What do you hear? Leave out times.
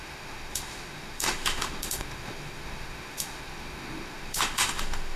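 Typing on a computer keyboard.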